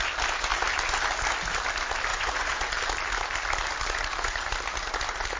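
Audience applauding: many people clapping together, holding steady at an even level.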